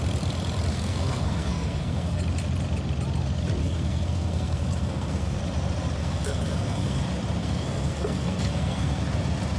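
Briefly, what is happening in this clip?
Tractor engine running steadily at an even, low speed, with faint voices in the background.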